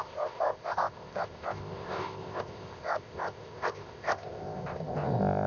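Dogs barking repeatedly in short, sharp barks, about a dozen over four and a half seconds, before a steady pitched sound swells in near the end.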